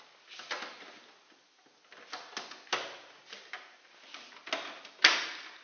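Rear plastic casing of a Canon LBP-2900 laser printer being pried and pulled loose with a screwdriver: a run of irregular plastic clicks and knocks, the loudest about five seconds in.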